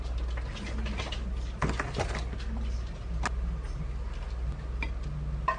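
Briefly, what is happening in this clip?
Chicken pieces sizzling in a nonstick frying pan as a spoon stirs them through thick sauce, with repeated taps and clicks of the spoon against the pan.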